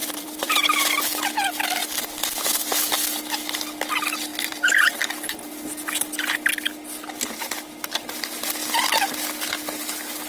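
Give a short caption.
Packaging being handled and unwrapped by hand, with cardboard and plastic wrap crinkling and rustling. Many small clicks and short squeaks of plastic rubbing come through, over a faint steady hum.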